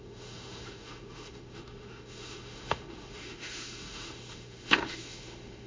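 Paper pages of a hardcover picture book rustling and sliding as a page is turned, with two sharp clicks, about three seconds in and near the end.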